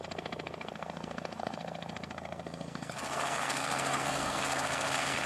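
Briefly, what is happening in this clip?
Robinson R44 helicopter running in flight and hover, the rotor beat and six-cylinder piston engine steady.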